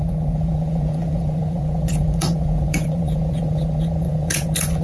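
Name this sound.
repair tools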